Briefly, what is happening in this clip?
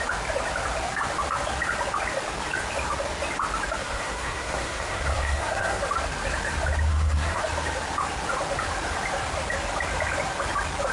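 Shallow stream water trickling over stones, with many small scattered drips and plinks.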